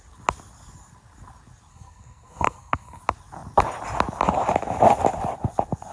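Footsteps of a person walking: a few separate sharp clicks at first, then from about four seconds in a quicker run of steps over a scuffing noise.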